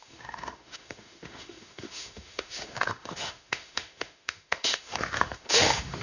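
French bulldog making short vocal noises while being stroked, with the loudest one about five and a half seconds in, amid rustling and handling noise from hands on fur and bedding.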